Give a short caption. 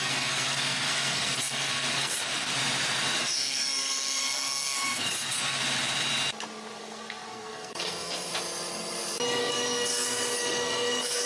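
Spindle moulder (wood shaper) running, with its spinning cutter head shaping small wooden pieces pushed past it in a jig.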